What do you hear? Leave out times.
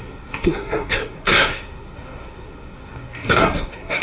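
Knife and fork clinking and scraping against a dinner plate while cutting food, in irregular bursts of short clicks and scrapes.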